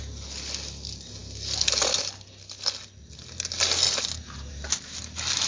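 Plastic wheels of a loaded toy log truck crunching and scraping through wet sand and mud in irregular bursts, with a low steady hum underneath.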